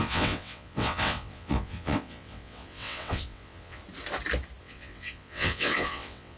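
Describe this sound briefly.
Split firewood being handled and pushed into the firebox of a brick stove: a string of wooden knocks, scrapes and rustles.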